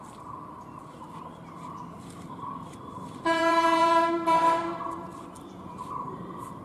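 A Tamil Nadu government bus's horn sounds twice about halfway through: a blast about a second long, then a short second toot.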